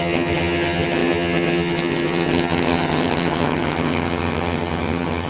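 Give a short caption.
Diesel generator sets in a passenger train's power car running with a steady low hum, mixed with the noise of the coaches rolling slowly along the track.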